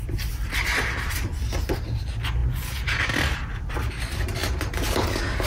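Pages of a hardcover picture book being turned by hand. Faint paper swishes come about a second in and again about three seconds in, with a few light taps.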